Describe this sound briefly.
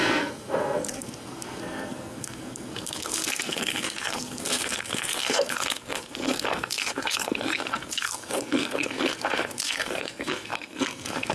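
Crispy fried chicken dipped in cheese sauce being bitten and chewed.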